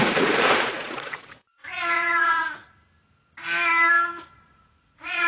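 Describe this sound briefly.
A rough, noisy burst.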